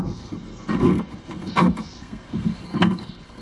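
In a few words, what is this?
rubber grommet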